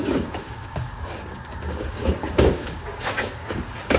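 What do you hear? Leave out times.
A cardboard chainsaw box being handled and opened by hand: irregular knocks, scrapes and rustling of the cardboard.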